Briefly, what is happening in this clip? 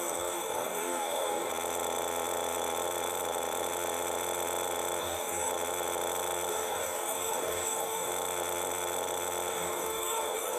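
Veco .21 two-stroke glow engine of a model RC buggy running steadily at an even speed, its note holding one pitch without revving.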